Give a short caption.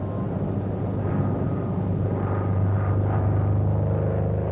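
Vought F4U Corsair's Pratt & Whitney R-2800 radial engine and propeller droning in flight.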